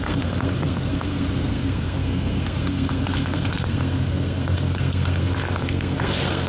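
Scattered light clicks and ticks in short irregular runs, from a spinning reel and rod being handled while jigging, over a low steady hum. A short swish comes near the end.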